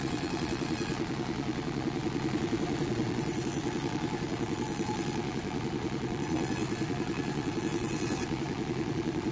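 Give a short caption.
Sawmill machinery running: a steady engine drone.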